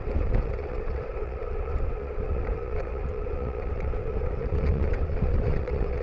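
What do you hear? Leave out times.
Wind rushing over the microphone of a bike-mounted camera.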